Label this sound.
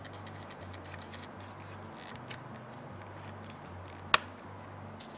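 camera autofocus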